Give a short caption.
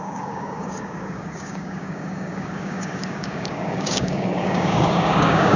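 A passing road vehicle approaching.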